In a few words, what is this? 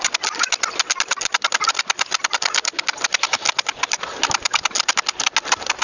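hand tool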